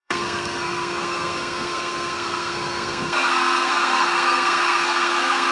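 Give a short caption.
Steady machinery hum and whir at a missile launch silo.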